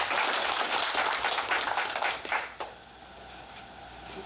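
Audience applauding, a crowd of hand claps that dies away about three seconds in.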